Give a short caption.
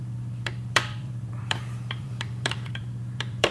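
Metal-on-metal tapping on a TH350 automatic transmission's governor cover to knock it off the case.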